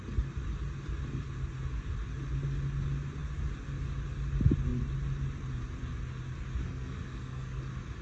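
Low steady hum and rumble of room tone, with one soft knock about halfway through.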